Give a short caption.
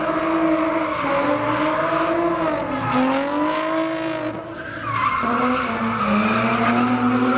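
A drift car's engine is held high in the revs as the car slides, with tyres squealing.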